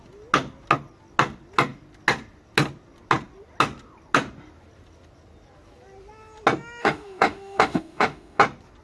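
Steady blows of a hand tool on wood, about two a second. They stop for about two seconds midway, then start again a little faster.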